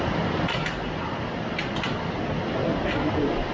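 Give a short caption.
Steady rushing of water spilling over a low dam.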